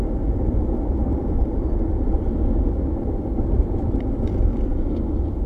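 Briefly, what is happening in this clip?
Steady low road and engine rumble inside a car driving at highway speed, picked up by its dashcam.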